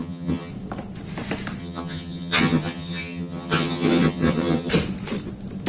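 Dried cow-dung coating crackling and crumbling as fingers pick it apart and pull it off a cloth bag, in irregular crunches and rustles. The loudest crack comes about two seconds in, with a busier run of crackling a little later.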